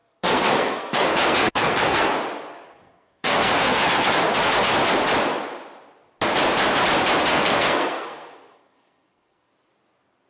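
M4-type carbines firing rapid strings of shots in five bursts, loud and echoing, each string trailing off in a long reverberant tail off the shoot-house walls.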